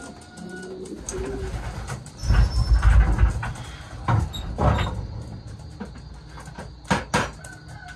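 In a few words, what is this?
pigeon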